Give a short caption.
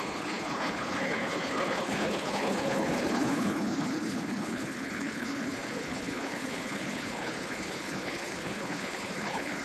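O gauge three-rail model trains running on the layout, their wheels on the track making a steady noise, with people's chatter in the room behind.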